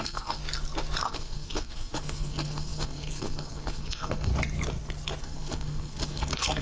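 Close-miked ASMR eating sounds of raw shellfish: a string of short wet clicks and crunches from handling and chewing the slices, denser near the end as a piece is bitten. A steady low hum sits underneath.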